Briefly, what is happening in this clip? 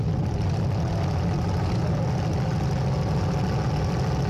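Derby-car V8 running very loud through short open exhaust pipes sticking up through the hood, heard right beside them; engine speed steps up and down several times.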